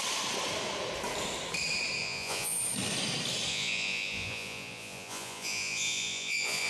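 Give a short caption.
Badminton rally: sharp racket strikes on the shuttlecock, each echoing in a large hall, with sneakers squeaking in short high chirps on the wooden court.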